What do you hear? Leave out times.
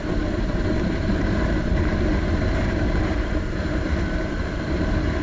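Motorcycle engine running at a steady cruise, with wind and road rumble, heard from a camera on the bike.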